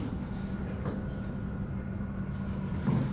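Thuds and knocks of dancers' bare feet and bodies on a wooden studio floor, with one sharp, loud thump a little over two and a half seconds in, over a steady low hum.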